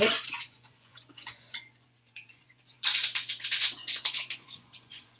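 Close-up chewing of crunchy green papaya salad: scattered small clicks, then a dense run of crunching from about two and a half seconds in that lasts a second or so, over a faint steady low hum.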